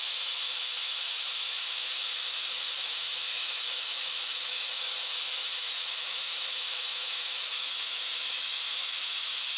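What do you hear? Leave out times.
Angle grinder running at full speed with a steady whine, its disc grinding the broken steel part of a homemade screw jack. This cleans up the break and cuts a chamfer ready for welding.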